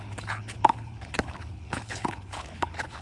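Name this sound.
handball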